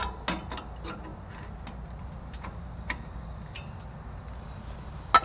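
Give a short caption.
Light metallic clicks and knocks from a metal wood-burning tent stove being handled.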